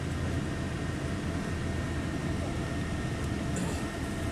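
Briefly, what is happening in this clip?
Steady engine and road noise heard from inside a moving tour bus: an even low rumble with a faint steady whine above it.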